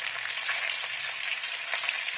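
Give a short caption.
Tilapia pieces frying in oil in a metal wok.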